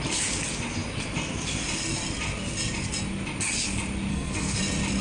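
Mustard seeds tipped into hot oil in a stainless steel pan, rattling onto the metal in two brief bursts, about half a second in and again about three and a half seconds in, over a light steady sizzle of the heated oil.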